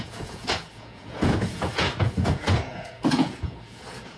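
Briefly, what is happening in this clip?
Scattered knocks, clunks and rattles of someone rummaging through plastic storage bins on a shelving unit.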